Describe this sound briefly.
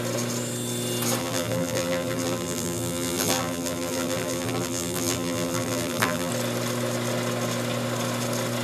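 Hydraulic forging press squeezing a red-hot wootz steel ingot, its pump motor running with a steady hum.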